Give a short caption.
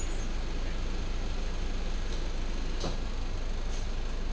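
A bus idling while stopped, heard from inside the cabin as a steady low rumble.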